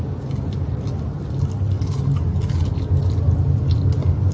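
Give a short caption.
A person biting and chewing crispy fried chicken up close.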